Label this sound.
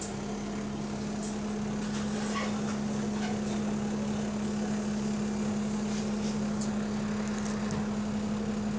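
cooling fan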